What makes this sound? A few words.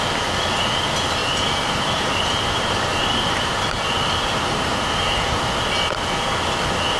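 animal chorus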